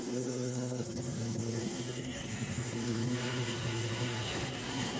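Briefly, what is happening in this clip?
Ultrasonic cleaning tank with its degassing and microbubble circulation pump running: a loud, steady hum of several held tones over a hiss.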